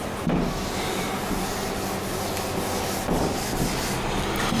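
Handheld whiteboard duster rubbing across a whiteboard, wiping off marker writing with a steady rubbing hiss.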